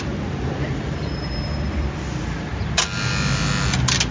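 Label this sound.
electric lock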